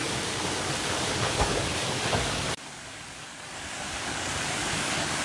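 Steady rush of a small waterfall pouring into a rock pool, with a few soft low bumps in the first half. About two and a half seconds in it cuts to a quieter rush that builds back up over the next two seconds.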